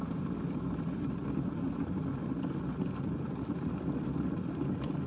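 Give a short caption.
A steady, loud low roar like a running engine, which starts abruptly and holds level without any change in pitch.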